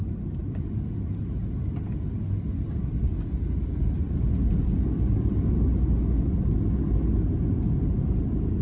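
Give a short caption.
Steady low rumble of a Ryanair Boeing 737's jet engines and airflow heard inside the cabin on final approach.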